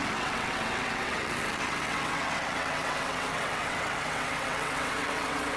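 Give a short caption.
Briggs & Stratton vertical-shaft small engine on a log splitter being electric-started with the choke on.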